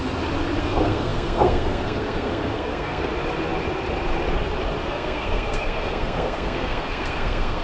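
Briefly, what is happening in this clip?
Keihan 2200-series electric train pulling out and accelerating away over the rails, its traction motors humming and slowly rising in pitch as it gathers speed.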